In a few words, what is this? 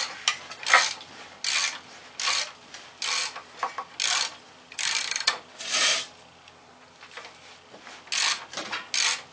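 ratchet wrench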